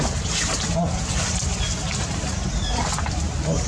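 Macaque giving two short, low calls, one about a second in and one near the end, with a few brief clicks and rustles over a steady low hum.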